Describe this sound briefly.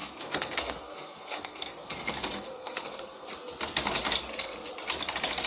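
Metal clicking and rattling of a broken door handle's latch mechanism as it is worked by hand with a small tool, in irregular bursts with several louder scraping rattles spread through.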